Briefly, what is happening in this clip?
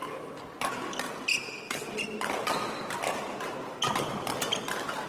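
Badminton rackets striking shuttlecocks in a rapid feeding drill.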